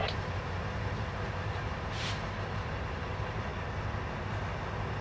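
Diesel locomotive idling steadily with a low rumble, and a brief hiss about two seconds in.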